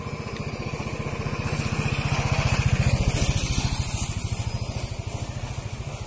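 A small engine passing by, a rapid, even putter that grows louder to a peak about three seconds in and then fades away.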